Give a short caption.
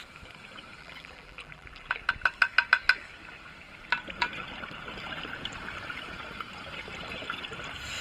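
Scuba diver breathing through a regulator underwater.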